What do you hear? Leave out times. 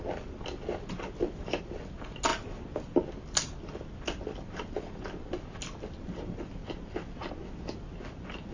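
Close-up eating of a fried chicken drumstick: bites into the coated chicken and chewing, with many short, sharp crunches and clicks scattered through.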